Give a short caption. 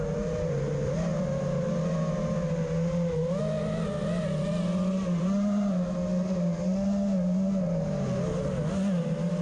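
Electric motors and propellers of an FPV quadcopter whining steadily, the pitch wavering up and down constantly with the throttle.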